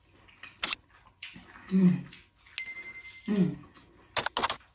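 Eating corn off the cob, with wet mouth clicks and smacks and two short closed-mouth "mm" hums of enjoyment. A short bright chime sounds about three seconds in.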